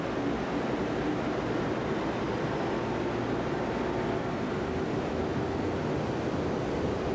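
JR Central 313 series and 211 series electric commuter train pulling out of the station, its cars rolling past at low speed with a steady running noise of wheels and traction motors.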